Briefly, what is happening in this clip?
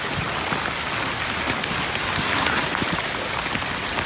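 Steady rain falling as an even hiss.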